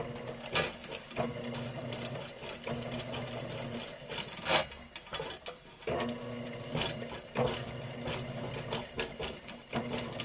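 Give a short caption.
Electric drum drain auger running steadily as its spinning cable is fed by hand into a drain cleanout, with irregular sharp clicks and knocks over the motor's hum.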